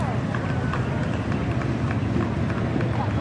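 Steady outdoor background noise with faint, indistinct voices in the distance.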